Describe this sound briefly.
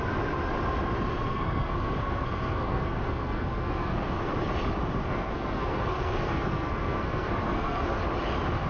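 Wind buffeting hard on the microphone as the Fiido Titan e-bike picks up speed under full turbo-plus assist. Over it the bike's electric motor whines, the whine climbing slowly in pitch as the speed builds.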